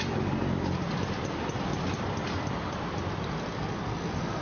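Steady low rumble of street traffic, with a few light clicks of a spatula stirring noodles in an aluminium pot.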